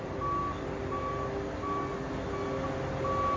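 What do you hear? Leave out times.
Kershaw ballast regulator travelling on the rails.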